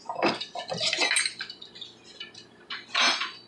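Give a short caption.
Kitchenware being handled, a handful of clinks and knocks.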